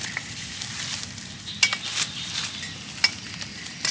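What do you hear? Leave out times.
Large cleaver-style knife chopping at green plant stems: about eight sharp chops at irregular intervals.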